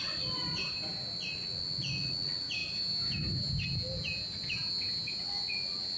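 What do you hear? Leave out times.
Outdoor ambience of a steady high-pitched insect drone.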